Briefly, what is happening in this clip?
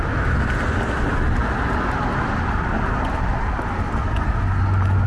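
Street traffic running past, with a faint emergency siren wailing slowly up and down behind it.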